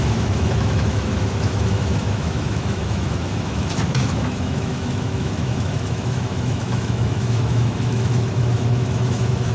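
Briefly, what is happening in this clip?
Running noise of a ZiU-682G trolleybus on the move.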